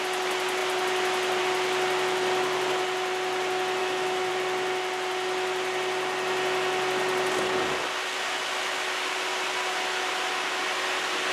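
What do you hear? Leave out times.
Orenda turbojet engine starting up.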